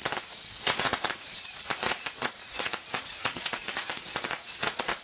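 A long string of firecrackers going off: rapid, irregular sharp bangs, many a second, mixed with high whistles that keep falling in pitch.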